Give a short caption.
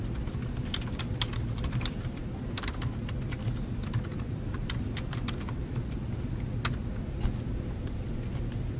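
Someone typing on a computer keyboard: scattered, irregular key clicks in short runs, over a steady low background hum.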